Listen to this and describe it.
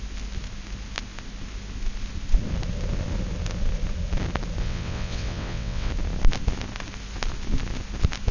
End of side A of a brand new album. Signal recorded through line.